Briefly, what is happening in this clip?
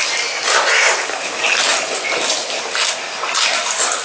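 A man eating grilled chicken legs by hand: chewing with mouth clicks and smacks, and the meat being pulled apart. The noises come irregularly.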